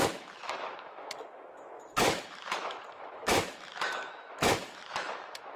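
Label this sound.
gunshot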